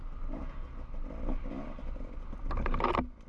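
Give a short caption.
Dirt bike engine heard from the rider's own helmet camera, revving up and dropping back as it accelerates and shifts, with wind noise over the microphone.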